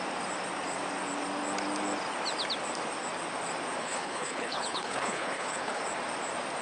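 Outdoor ambience: a steady hiss with a high, pulsing insect trill throughout, and a small bird chirping in quick runs of three high notes, three times.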